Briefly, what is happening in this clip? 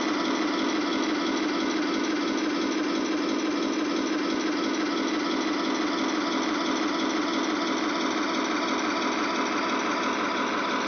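Simulated tank engine idling, played from the onboard sound unit of a Tamiya 1:16 Tiger I RC tank through its small speaker: a steady, even rumble with a fast regular pulse and hardly any deep bass.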